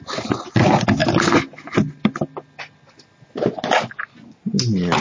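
Handling noise from a sealed cardboard trading-card box being picked up and moved: rustling and scraping followed by a few sharp clicks and taps. A man's voice starts near the end.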